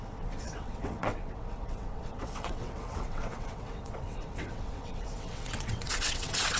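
Foil trading-card pack crinkling and tearing as it is picked up and ripped open near the end, after a few seconds of quiet handling with one sharp click about a second in.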